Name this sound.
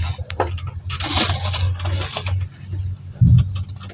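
paper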